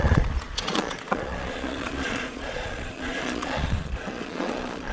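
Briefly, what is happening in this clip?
Jamis Portal mountain bike ridden over rocky singletrack: tyres rolling and crunching over dirt and rock, with frequent knocks and rattles from the bike over the bumps, and wind noise on the microphone.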